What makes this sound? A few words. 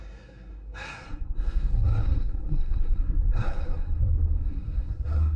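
breathing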